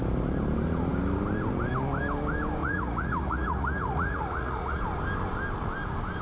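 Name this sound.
siren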